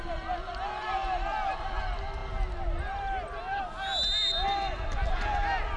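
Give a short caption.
Men's voices calling out across an open football pitch.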